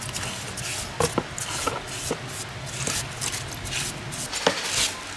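Irregular light knocks, clinks and scrapes from hand work on metal engine parts, with the sharpest knocks about a second and a half, two and four and a half seconds in.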